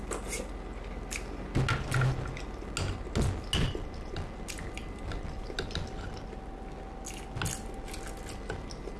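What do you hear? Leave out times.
Close-miked eating of ripe plantain and fish stew.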